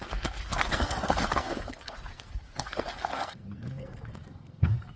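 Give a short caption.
Water splashing and sloshing as a fine-mesh fishing net full of fish is gathered and lifted in shallow water.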